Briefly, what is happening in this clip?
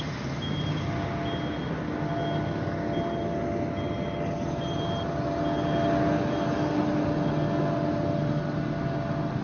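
Diesel engines of road-works machinery and passing trucks and cars running steadily, with a road roller working the gravel bed.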